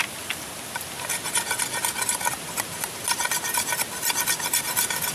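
A cleaver blade shaving and notching green wooden skewers: a dense run of irregular sharp clicks and scrapes with a slight ringing edge, starting about half a second in and stopping near the end.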